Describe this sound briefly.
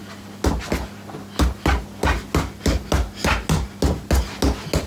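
A rapid flurry of about twenty strikes thudding into a free-standing punch bag.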